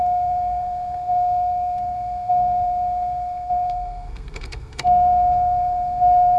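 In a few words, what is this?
car engine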